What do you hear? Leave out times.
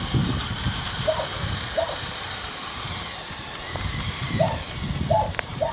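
Radio-controlled Bruder CAT mini wheel loader driving over loose gravel, its wheels crunching in uneven swells, with short bird chirps now and then.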